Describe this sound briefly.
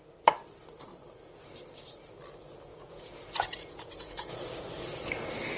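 Small lidded aluminium tins of solvent being handled and shaken by gloved hands.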